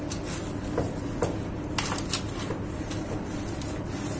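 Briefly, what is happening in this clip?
Hands shaping pide dough on a parchment-lined baking tray: faint, scattered rustles of the baking paper and light taps as the dough edges are pressed and stretched.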